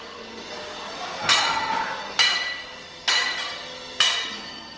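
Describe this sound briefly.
Stage-combat weapons, among them a long-handled axe, clashing in a mock fight.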